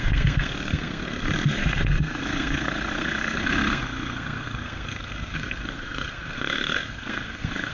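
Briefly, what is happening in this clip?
Dirt bike engine running under way, its pitch rising and falling as the throttle is worked, with bursts of loud thumps and rattles as the bike rides over bumps on a rough trail.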